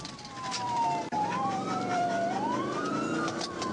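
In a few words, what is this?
police siren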